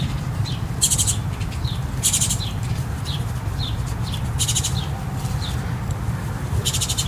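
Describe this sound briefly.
Small birds chirping outdoors.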